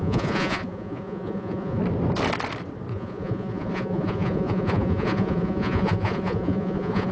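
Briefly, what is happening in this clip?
A car driving along, heard from inside the cabin: a steady engine and road rumble with dense crackling tyre noise and a few brief louder rushes of noise.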